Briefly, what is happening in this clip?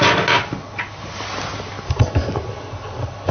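Plastic K'nex rods and connectors handled and snapped together: short rustling scrapes of plastic, and three sharp clicks.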